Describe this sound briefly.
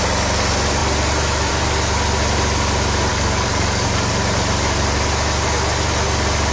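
Small petrol–LPG combo engine running steadily under load, driving a mini rice huller, with a dense steady hiss from the huller over the engine.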